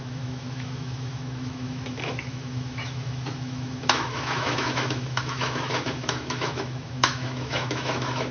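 A metal ladle stirs thick curry sauce in a stainless steel frying pan. From about four seconds in the sauce sizzles, and the ladle scrapes and clicks against the pan. A steady low hum runs underneath throughout.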